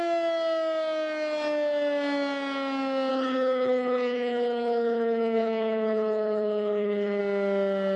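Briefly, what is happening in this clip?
Electromechanical rotor siren running down after its test tone: its wail falls slowly and smoothly in pitch.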